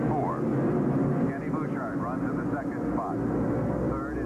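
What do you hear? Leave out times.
A pack of V8-powered modified race cars running at speed on a paved oval, their engines making a continuous drone whose pitch wavers up and down as the cars pass. The sound is muffled, with no high end, as on an old videotape recording.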